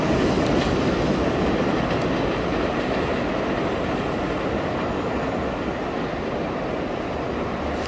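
R32 subway train running away along elevated track, its wheel and rail noise slowly fading as it recedes.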